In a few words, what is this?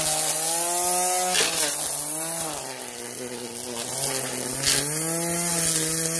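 string trimmer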